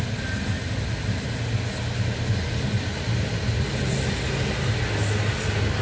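Thunderstorm with strong wind: a steady low rumble under an even hiss.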